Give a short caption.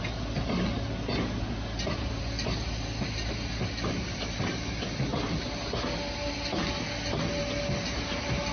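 A train passing.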